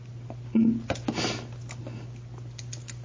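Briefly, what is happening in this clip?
Light, irregular clicks and taps of a white-bellied caique's beak and claws on a hard vinyl floor as it pushes a rubber ball.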